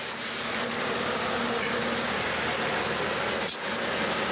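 A steady low buzzing hum, with a short break about four seconds in.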